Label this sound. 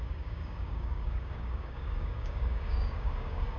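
rumble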